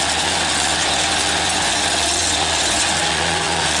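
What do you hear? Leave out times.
Bobcat S185 skid-steer loader's four-cylinder diesel engine running steadily at an even pitch.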